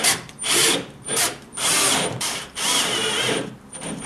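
Bosch Professional cordless drill-driver driving screws, running in a series of short bursts that stop and start several times as the screws are sunk through the flange of a plastic pipe bush into a wooden mounting plate.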